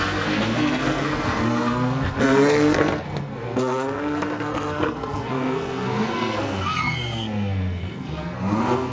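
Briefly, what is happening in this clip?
Drift cars, among them a white BMW E34 5 Series, with engines revving up and down again and again as the tyres squeal and skid through slides.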